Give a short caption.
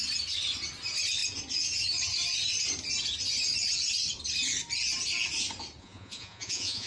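Many caged Fischer's lovebirds chattering and squawking together in a dense, continuous high-pitched chatter.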